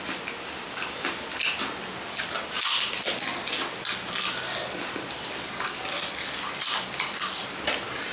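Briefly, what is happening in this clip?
Close-up eating sounds: crisp fried papad being bitten and crunched.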